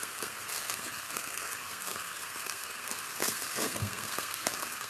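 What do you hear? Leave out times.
Meat sizzling over hot charcoal.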